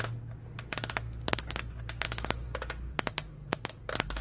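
Plastic ratchet joints in the leg of a Playmates Legendary Black Lion action figure clicking in quick, irregular runs as the leg is swung through its range.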